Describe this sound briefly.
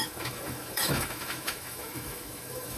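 A utensil clinking against a bowl as seasoning sauce is stirred.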